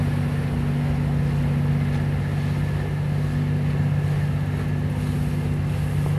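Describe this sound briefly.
Steady, low engine hum holding an even pitch throughout.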